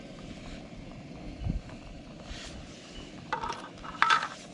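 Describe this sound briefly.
Gas canister camping stove burner running steadily under a boiling pot.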